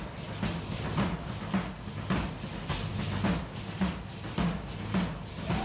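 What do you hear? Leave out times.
Matachines dance drums beaten in a steady, fast rhythm, with the clatter of the dancers' rattles and stamping feet over it.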